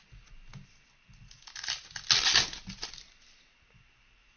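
A hockey card pack's foil wrapper tearing and crinkling for about a second, starting about one and a half seconds in, with light knocks of cards being handled around it.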